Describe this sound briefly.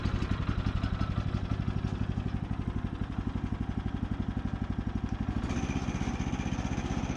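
Small engine running steadily after being started.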